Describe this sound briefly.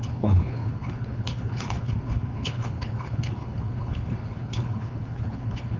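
Mouth clicks and wet smacking from a person chewing fast food.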